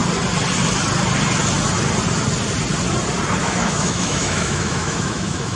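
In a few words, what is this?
background noise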